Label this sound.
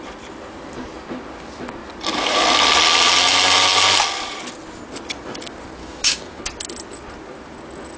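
sewing machine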